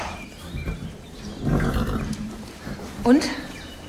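A horse in its stall gives a short, low snort about two seconds in.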